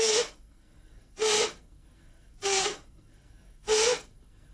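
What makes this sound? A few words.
breathing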